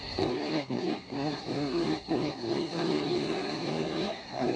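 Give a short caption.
Motocross dirt bike engine ridden hard, its pitch rising and falling over and over as the throttle is opened and shut, with several brief drops where the throttle closes.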